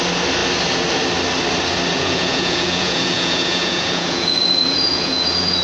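A São Paulo Metrô subway train running past along the platform: a steady rumble of wheels on rail with a low motor hum. About four seconds in, a high wheel squeal sounds for a second or two.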